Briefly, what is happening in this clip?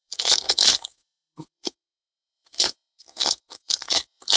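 A foil trading-card pack of 2022 Panini Donruss Elite Football being crinkled and torn open by hand, in a series of short crackles.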